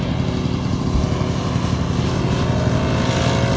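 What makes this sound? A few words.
model airplane engine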